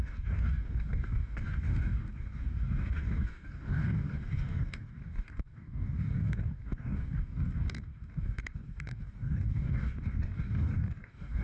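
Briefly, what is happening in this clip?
Wind buffeting the microphone of an action camera on a fast snowboard run, a heavy rumble that surges and dips with the turns. Under it the snowboard scrapes and hisses over packed snow, with occasional sharp clicks.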